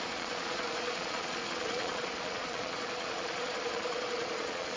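A 2003 Toyota Caldina's 1AZ 2.0-litre four-cylinder direct-injection petrol engine idling steadily with a constant hum. It is running to warm the automatic transmission fluid for a dipstick level check.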